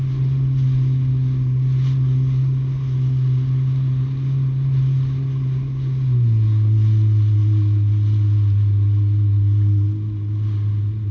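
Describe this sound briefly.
Personal watercraft (jet ski) engine running steadily under way.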